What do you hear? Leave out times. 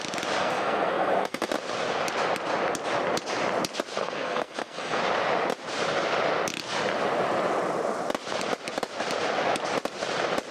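Fireworks display: a rapid, unbroken barrage of sharp bangs and crackles over a continuous hiss.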